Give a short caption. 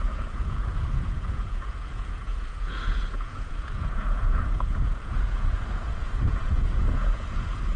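Wind buffeting the microphone in low gusty rumbles, over a steady hiss of skis sliding across snow while being towed up a button drag lift.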